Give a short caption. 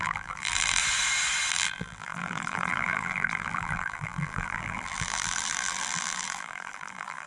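Scuba diver's regulator breathing underwater.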